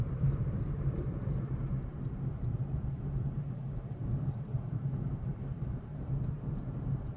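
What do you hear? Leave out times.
Steady low rumble of a car's engine and tyres heard from inside the cabin while driving.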